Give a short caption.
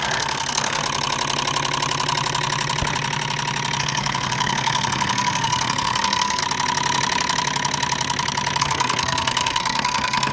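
Antique Bing hot-air (Stirling) engine running steadily: a rapid, even mechanical clatter from its piston and crank, with a steady whining tone.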